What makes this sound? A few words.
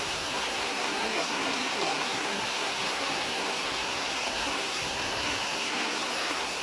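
stream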